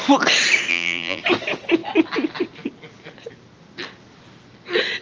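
Stifled, squeaky human laughter: a breathy burst, then a run of short giggles that fade out within about three seconds, and a short snorting breath near the end.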